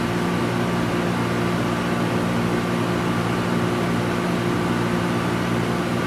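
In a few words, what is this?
hum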